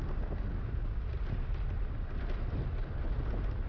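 Wind buffeting the microphone of a rider on an electric bike at speed: a loud, steady low rumble that rises and falls slightly.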